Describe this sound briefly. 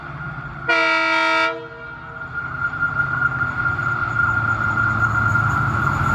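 WDP4D diesel locomotive's EMD two-stroke V16 engine running at speed and growing louder as it approaches.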